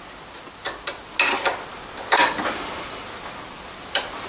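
Several light, irregular metallic clicks and knocks from hands working at the clamp of a tool post grinder mounted on a lathe, the loudest a little over two seconds in.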